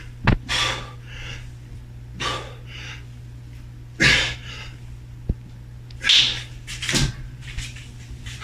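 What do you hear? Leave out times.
A man's hard, rapid breathing and forceful exhales during a kettlebell chest workout, sped up to double speed. A few dull thumps come through.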